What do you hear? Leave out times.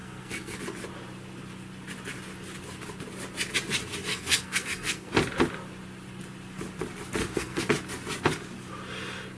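Bristle brush scrubbing and dabbing oil paint onto a hard MDF board.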